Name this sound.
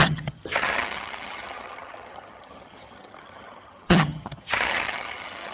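rifle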